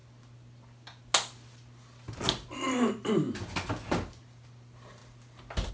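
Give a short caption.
Kitchen handling noises over a steady low hum.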